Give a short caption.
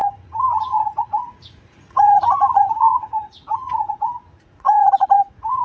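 A caged zebra dove (perkutut) cooing over and over.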